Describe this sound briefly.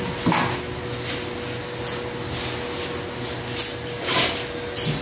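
Kitchen clatter: about five scattered knocks and clinks of cookware.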